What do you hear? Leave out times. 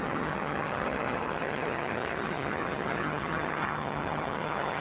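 Airliner jet engines running steadily at moderate level.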